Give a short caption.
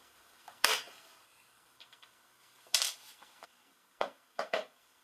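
Hand tools working wooden dowels in a board: scattered sharp taps, knocks and clicks of a wooden mallet and steel end-cutting pliers against wood.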